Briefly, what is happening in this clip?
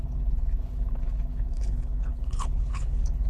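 Close-miked chewing and biting of French fries and macaroni and cheese, with scattered short mouth clicks, over a steady low rumble inside the car cabin.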